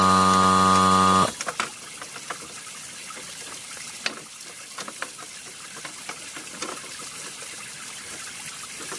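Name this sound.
motor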